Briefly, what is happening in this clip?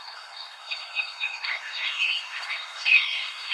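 Birds chirping and singing over a steady, high-pitched insect trill, like a nature ambience track.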